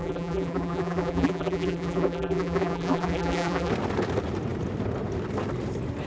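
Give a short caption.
Audi 80 quattro rally car's engine running at speed, heard from inside the cabin, with road and wind noise. Many small knocks run throughout.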